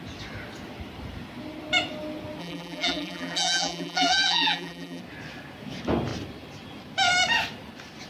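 Rubber tomato-shaped squeaky toy squeaking in short, high squeals, about half a dozen times, as a dog bites down on it, some squeaks brief and some drawn out. A duller thump comes about two-thirds of the way through.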